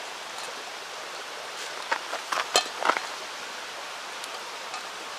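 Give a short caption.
River water flowing steadily, an even rushing hiss.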